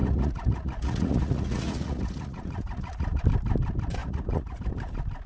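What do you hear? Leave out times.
Fritz Clemens dry washer running: a steady, fast mechanical chatter. Louder rattles come a few times as gravel and dirt are shovelled onto its screen.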